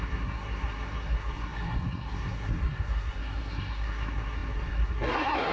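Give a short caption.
Approaching diesel locomotive consist rumbling louder and louder.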